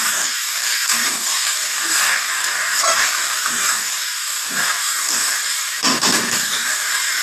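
Chicken pieces and potatoes in spice masala sizzling in a metal kadai while a flat metal spatula stirs and scrapes them. Sharp clicks of the spatula against the pan come about one and three seconds in, with a few close together near the end.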